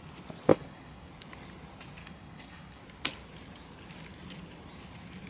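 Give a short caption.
Pieces of dead wood knocking against each other as they are laid onto a log pile: a few sharp knocks.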